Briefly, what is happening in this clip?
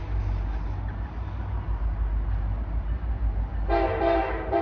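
Diesel freight locomotive air horn: a few short blasts.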